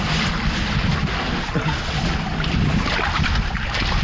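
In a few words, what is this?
wind noise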